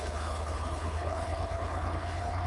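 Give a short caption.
Class 67 diesel-electric locomotive 67021, with its two-stroke V12, running with a steady low drone.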